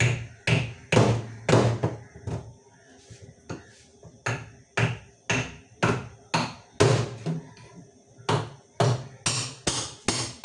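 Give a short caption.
A large kitchen knife hacking again and again into a hard-rinded pumpkin on a counter, each blow a sharp knock. The rind is so hard that it takes many blows.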